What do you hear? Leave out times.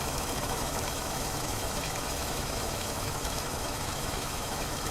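Water heating in a stainless steel saucepan on a ceramic hob, making a steady low rumble and hiss as small bubbles form on the bottom of the pan, just short of a full rolling boil.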